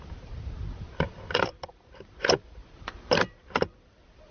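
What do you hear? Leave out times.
Bolt of a suppressed bolt-action .22 LR rifle being racked between shots to chamber the next round.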